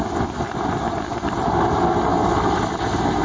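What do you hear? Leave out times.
Mil Mi-8/17-type twin-turbine transport helicopter hovering and manoeuvring low, its turbines and main rotor running loud and steady.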